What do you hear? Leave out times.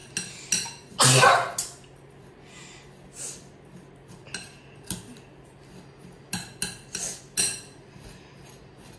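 Metal spoon scraping and clinking against a glass mixing bowl while stirring a crumbly biscuit-crumb mixture, in irregular strokes with a few louder clinks.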